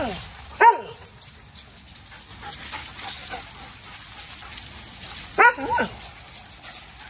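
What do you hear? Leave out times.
Dog barking in two short bouts.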